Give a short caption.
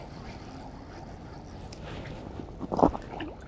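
Small hooked trout splashing at the water's surface close to the bank as it is reeled in: a few short splashes.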